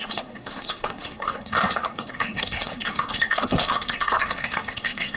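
Hot frying oil crackling in a cast iron skillet around a test piece of cornmeal-breaded okra, with two knocks from a mixing bowl being handled, about two and four seconds in.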